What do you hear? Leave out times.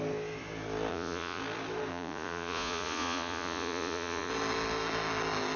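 A truck engine held at high revs during a tyre-smoking burnout, with the spinning tyres hissing on the pavement. The revs surge and ease several times.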